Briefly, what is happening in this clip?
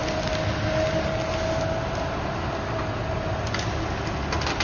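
Tracked excavator running with a steady whine as its bucket tears up tree roots and branches.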